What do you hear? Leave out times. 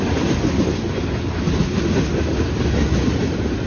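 Freight train of tank cars and covered hoppers rolling past close by: a steady rumble of steel wheels on rail, with repeated clicks as the wheels pass over rail joints.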